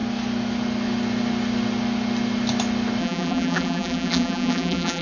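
Steady low hum of a computer fan, with a few faint mouse clicks scattered through it.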